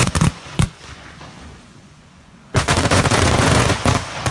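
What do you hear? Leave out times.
A volley of 3-inch cylinder salute shells.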